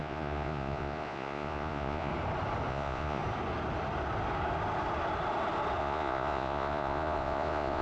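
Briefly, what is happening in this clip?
Boeing 737-800's CFM56-7B jet engines running as the airliner lines up on the runway.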